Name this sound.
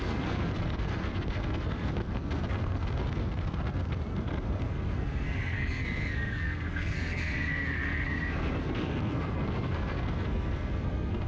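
go-kart engine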